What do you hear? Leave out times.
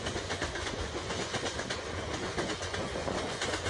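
Coal cars of a freight train rolling past, their steel wheels clicking steadily over the rails with a continuous rumble.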